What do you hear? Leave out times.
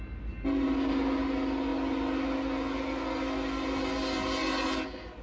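Freight train's diesel locomotive air horn sounding a chord in six blasts.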